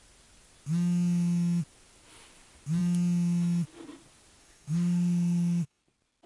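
Smartphone vibrating on a wooden nightstand with an incoming call: three steady buzzes about a second long, two seconds apart, with a fourth starting near the end.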